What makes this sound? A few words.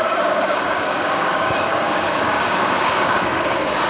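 electric motorbike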